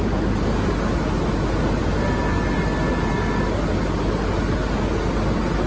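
Rotogravure printing press running at speed, a steady machine noise with a low hum underneath, as the printed film web runs over the rollers. A faint high tone sounds for about a second and a half, starting about two seconds in.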